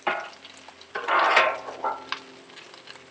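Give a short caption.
Metal spatula scraping and pushing rice across a hot steel Blackstone flat-top griddle in several strokes, over a steady sizzle of the rice and vegetables frying in butter.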